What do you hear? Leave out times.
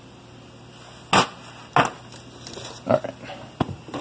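Metal baking sheet with a wire cooling rack being handled and moved.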